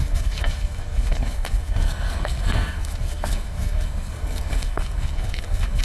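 A spoon mixing bibimbap in a stainless steel bowl: irregular clinks and taps of the spoon against the bowl as the rice and vegetables are tossed together.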